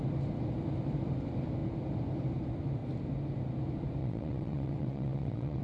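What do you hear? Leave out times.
Steady low drone of an airliner in flight, heard inside the passenger cabin: engine and airflow noise.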